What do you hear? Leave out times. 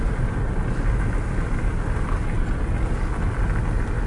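Steady rumble of a car's engine and tyres heard from inside the cabin while driving.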